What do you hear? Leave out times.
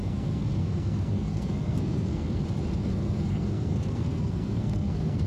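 Jet airliner engine and airflow noise heard inside the passenger cabin, a steady low rumble that holds even throughout.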